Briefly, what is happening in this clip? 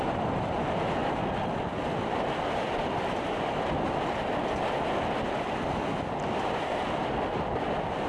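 Loud, steady wind buffeting on the camera microphone mixed with the rumble and rattle of a mountain bike rolling fast down a dirt trail.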